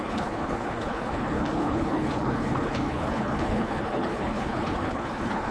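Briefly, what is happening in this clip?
Cabin noise of a 2001 BMW 740i (E38) at highway speed.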